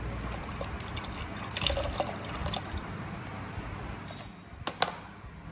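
Used engine oil pouring out of a motorcycle engine's drain hole into a drain pan as the drain plug is removed. A few metallic clicks come from the pliers and plug, the sharpest about five seconds in.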